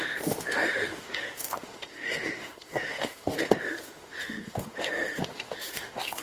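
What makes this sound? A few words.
footsteps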